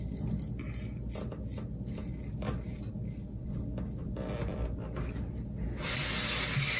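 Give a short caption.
A few faint scrapes of a safety razor on stubble.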